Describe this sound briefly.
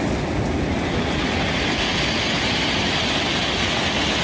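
Sea waves breaking and washing up a beach.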